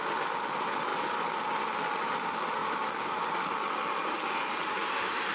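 Postwar Lionel O-gauge steam locomotive running along the track: a steady mechanical whirr from its electric motor and gears, with its wheels rolling on the rails.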